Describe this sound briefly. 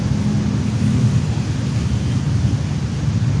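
Steady low rumble of road traffic.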